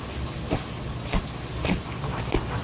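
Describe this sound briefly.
Shih-poo puppy gnawing a chew: about a dozen sharp, irregular clicks and cracks of teeth on the chew, faint against a low steady hum.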